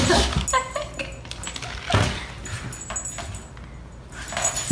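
Dog playing with and chewing a hard chew bone on a hardwood floor: scattered clicks, knocks and light jingling, loudest at the start, about two seconds in and near the end.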